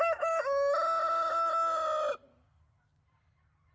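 Brahma rooster crowing loudly: a few short broken notes, then one long held note that stops about two and a half seconds in.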